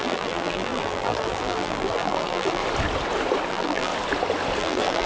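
Fast river current rushing steadily past, a continuous even wash of water.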